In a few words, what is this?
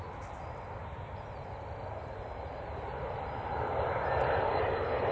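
airliner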